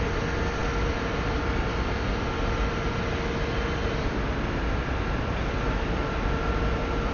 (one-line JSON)
{"title": "Seidlstraße, München, Deutschland - underpass, little traffic, in the evening", "date": "2020-07-06 23:20:00", "latitude": "48.14", "longitude": "11.56", "altitude": "531", "timezone": "Europe/Berlin"}